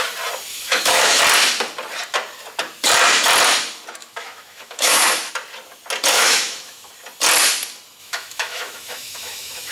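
Pneumatic air chisel with a spot-weld buster bit hammering against sheet steel in about six short bursts, each under a second long, with pauses between. The bursts are breaking the factory spot welds that hold the rusted inner fender-well section in place.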